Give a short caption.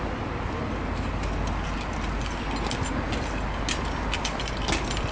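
Subaru Legacy B4 2.0GT spec B's EJ20 turbocharged flat-four idling steadily, heard at the twin exhaust tips.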